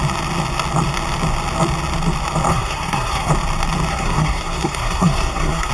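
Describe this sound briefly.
Steady engine and tyre drone heard inside a four-wheel drive's cabin while it drives on a wet dirt road, with scattered light ticks over it.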